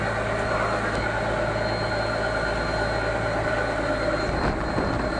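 Fishing boat's inboard engine running steadily, a constant low drone with a faint steady whine above it.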